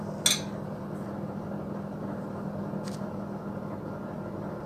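A steady low mechanical hum, with a light clink of a metal spoon against a glass bowl about half a second in and a fainter tap around three seconds in.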